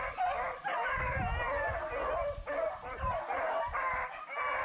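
A pack of beagles baying, several voices overlapping without a break: hounds giving tongue as they run a rabbit's scent trail.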